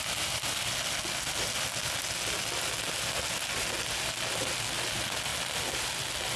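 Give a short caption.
Beef slices and green beans sizzling steadily on a hot tabletop grill pan.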